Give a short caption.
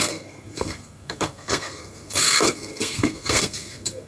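Packaging being torn off a new foam car sponge and crumpled, in crackly bursts with sharp clicks.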